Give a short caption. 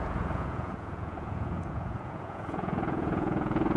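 Bell Boeing V-22 Osprey tiltrotor in helicopter mode, its proprotors and turboshaft engines running as it hovers low and settles onto the airfield. A steady rushing rotor noise.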